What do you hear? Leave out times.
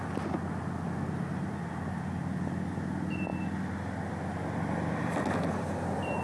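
Distant EMD GP40 diesel locomotive, a 16-cylinder two-stroke, running at low speed as it approaches: a steady low engine hum.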